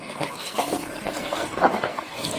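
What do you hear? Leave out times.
Lemongrass leaves rustling and crackling as hands bend and knot them.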